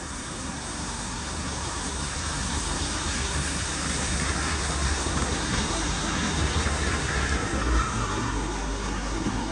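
East Midlands Railway Class 158 diesel multiple unit pulling away, its underfloor diesel engines growing louder as it gathers speed. A whine falls in pitch about seven and a half seconds in, then holds steady.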